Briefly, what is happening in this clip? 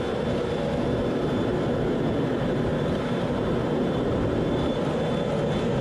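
Steady noise of jet engines and rushing air heard inside a Blue Angels F/A-18 Hornet cockpit in formation flight.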